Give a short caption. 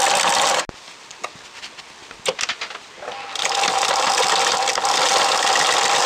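Electric domestic sewing machine stitching through two layers of fabric: a fast, even rattle of needle strokes over a steady hum.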